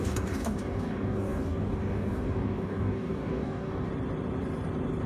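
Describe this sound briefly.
Dump truck diesel engine heard from inside the cab, running loud under throttle on a climb.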